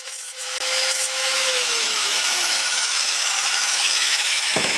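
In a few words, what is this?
angle grinder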